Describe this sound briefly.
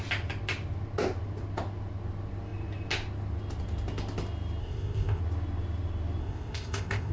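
Hand massage on a man's scalp and wet hair.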